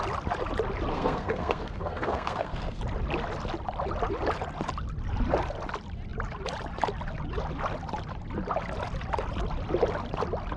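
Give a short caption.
Kayak paddle strokes on open water: irregular splashing and dripping as the paddle blades dip in and pull, with water lapping against the hull.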